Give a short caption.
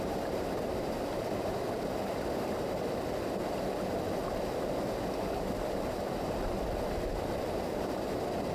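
Small mountain stream pouring in little waterfalls over boulders into pools: a steady rush of falling water.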